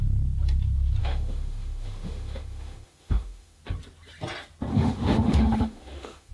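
A deep rumble starts suddenly and fades away over about three seconds, followed by a few scattered knocks and clicks; near the end another deep rumble starts abruptly.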